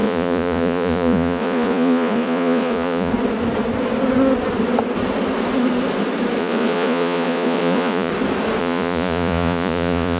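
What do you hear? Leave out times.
A colony of honeybees buzzing in a steady, unbroken hum from an opened nuc hive, with frames of bees lifted out close by.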